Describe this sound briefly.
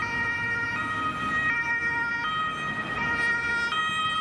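German two-tone emergency sirens (Martinshorn) on ambulance and emergency-doctor vehicles, alternating between a high and a low note, with engine and traffic noise beneath.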